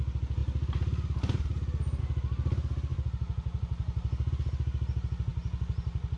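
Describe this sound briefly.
Trials motorcycle engine running steadily at low revs, with a few short knocks.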